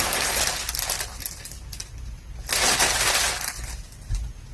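Plastic packaging crinkling as it is handled. There are two stretches: one at the start lasting about a second, and another about three seconds in.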